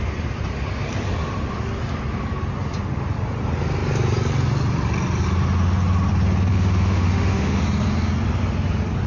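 Road traffic running past: motorbike and car engines with a low hum that grows louder about three and a half seconds in as a vehicle passes close, then eases off near the end. A few light clicks sound now and then.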